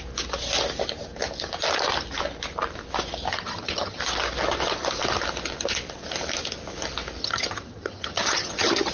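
Cross-stitch kit packaging crinkling and rustling as it is handled, in irregular scrunches throughout.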